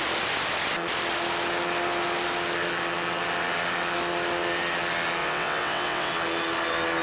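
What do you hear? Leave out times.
Electric motor and propeller of an FPV model plane running, a steady buzzing hum under heavy hiss.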